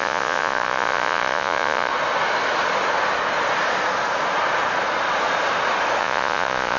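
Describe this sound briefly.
Container freight train running on the line.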